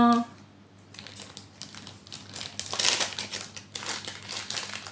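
A short drawn-out vocal hum at the start, then plastic packaging crinkling and rustling irregularly for several seconds as it is handled.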